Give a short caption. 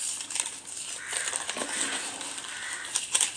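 A hand squeezing and kneading a wet, white crystalline mass in a glass bowl.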